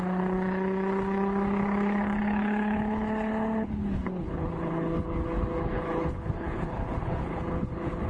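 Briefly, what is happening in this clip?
Audi S4's supercharged V6 with an AWE Touring exhaust, heard from inside the cabin, pulling under throttle with the pitch climbing.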